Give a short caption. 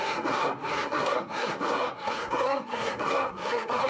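Stanley SharpTooth handsaw with induction-hardened teeth crosscutting a wooden board.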